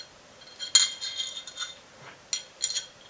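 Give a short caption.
Metal parts of an Emco Unimat SL jigsaw attachment clinking and knocking as they are handled and fitted together.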